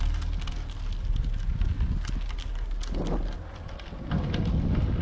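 Wind buffeting the microphone: a loud low rumble with scattered crackles, dipping briefly a little past halfway.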